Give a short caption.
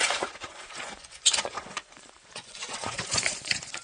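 A series of irregular knocks and clicks, unevenly spaced.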